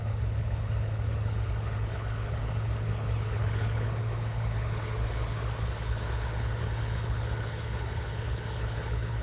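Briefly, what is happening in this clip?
Diesel engines of excavators, a bulldozer and dump trucks running together in a steady low drone.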